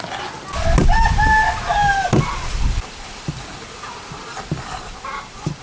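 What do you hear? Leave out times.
Meat cleaver striking through a raw duck onto a wooden chopping board: sharp, irregular chops, sometimes in quick pairs.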